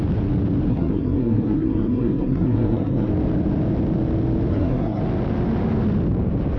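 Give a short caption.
SK Light modified race car engine running hard at speed, heard from a camera mounted on the car, over steady rushing noise.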